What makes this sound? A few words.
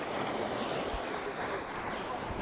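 wind and waves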